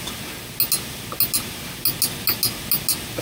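About a dozen faint, sharp clicks, mostly in quick pairs about a sixth of a second apart, coming at irregular intervals.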